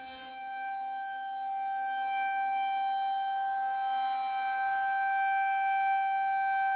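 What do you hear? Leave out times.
Federal Signal 2001-130 rotating electromechanical siren sounding a steady tone at constant pitch during a test.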